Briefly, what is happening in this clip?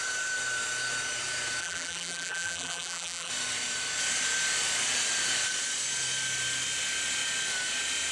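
DeWalt rotary polisher running with its pad pressed on a painted metal panel, buffing the paint.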